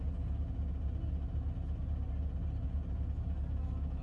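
Yutong ZK6126HG city bus engine idling, a steady low drone heard from inside the passenger cabin.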